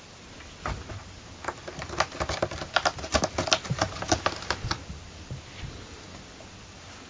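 A cat clawing a corrugated cardboard scratcher: a quick run of sharp scratching strokes that starts about a second in and stops at about five seconds.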